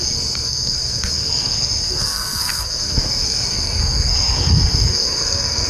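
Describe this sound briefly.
Insects chirring in one steady, high-pitched drone, with a low rumble underneath.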